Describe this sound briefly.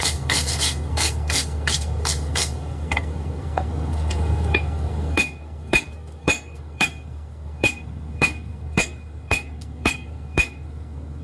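Blacksmith's hammer forging hot coil-spring steel on an anvil.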